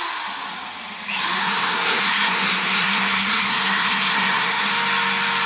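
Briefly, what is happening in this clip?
Corded electric drill boring holes in a black plastic plant pot.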